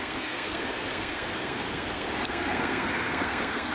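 Street traffic on a slushy, snow-covered road: cars and a bus passing, with a steady hiss of tyres through wet slush.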